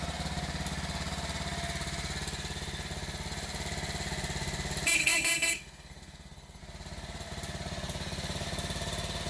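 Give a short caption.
1967 Aermacchi Harley-Davidson Sprint SS 250's horizontal single-cylinder four-stroke engine, built to take a 74 mm piston, idling steadily.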